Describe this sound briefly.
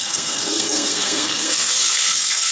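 Water poured into a hot wok of frying oil, hissing and sizzling.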